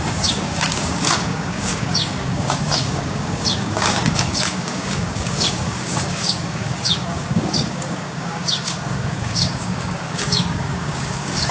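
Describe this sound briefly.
Homemade motorized grass cutter running with a steady low hum, its spinning head cutting through grass and weeds with scattered sharp ticks and snaps.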